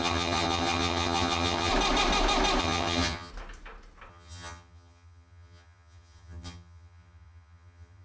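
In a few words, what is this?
tractor engine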